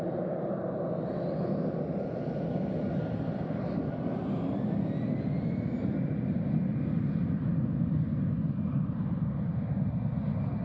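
Air Canada Airbus A320-family jet's engines spooling up for takeoff: a steady roar with a whine that rises in pitch during the first half.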